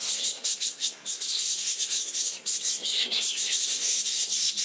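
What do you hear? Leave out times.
Aviary flock of budgerigars and cockatiels chirping and chattering continuously in a dense, high-pitched din.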